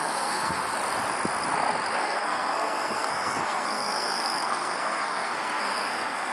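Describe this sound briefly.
Steady chorus of calling animals.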